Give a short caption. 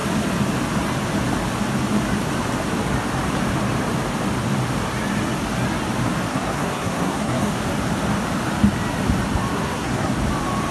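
Running water: a steady, even rushing.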